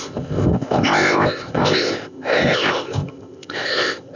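A man coughing and breathing hard, several short noisy bursts about a second apart.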